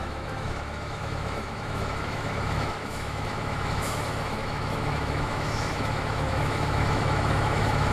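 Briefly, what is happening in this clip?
1953 Farmall tractor's four-cylinder engine idling steadily, its low, even firing beat running unbroken.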